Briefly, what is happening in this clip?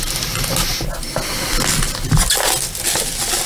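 Sealed trading-card hobby box being opened by gloved hands: irregular crinkling, scratching and tearing as fingers pick at and peel its wrapping, with light taps against the cardboard.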